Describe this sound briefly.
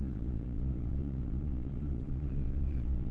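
A car driving along, heard from inside the cabin: a steady low rumble of road and engine noise.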